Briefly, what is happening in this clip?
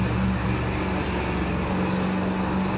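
Several monster truck engines, supercharged big-block V8s, running steadily at idle.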